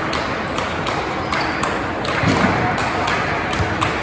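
Gymnasium noise during a volleyball match: a steady hubbub of players and spectators, dotted with short high squeaks of sneakers on the court floor.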